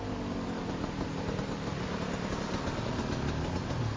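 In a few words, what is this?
dirt bike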